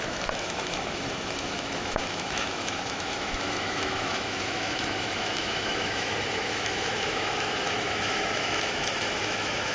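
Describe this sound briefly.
Underwater sound picked up by a diver's camera at depth.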